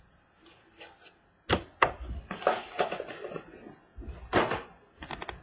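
Several sharp knocks and taps, with a stretch of rustling between them, as a trading-card box is handled and opened and cards are handled on a wooden table.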